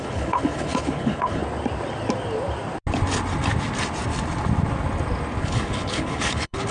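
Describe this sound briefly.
Knife work on a wooden chopping board.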